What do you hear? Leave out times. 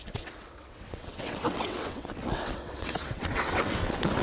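Handling of gear on dry forest-floor leaves, with scattered clicks and rustles.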